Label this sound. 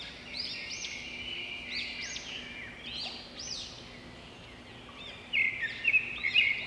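bird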